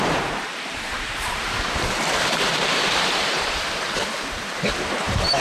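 Small waves washing onto a sandy shore, rising and falling in swells, with wind buffeting the microphone. Two brief, louder sounds come near the end.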